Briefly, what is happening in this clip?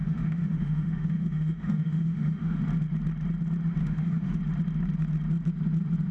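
Steel runners of a DN iceboat skating fast over clear lake ice, heard through the hull from a camera on the bow: a loud, steady low drone with a rushing hiss over it.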